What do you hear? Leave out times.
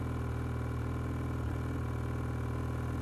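Snowmobile engine idling steadily.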